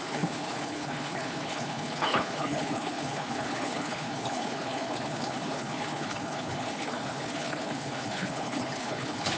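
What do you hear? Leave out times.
Tap water running steadily from a flexible sink hose onto a skinned sea snake on a cutting board as it is rinsed, over a steady hum.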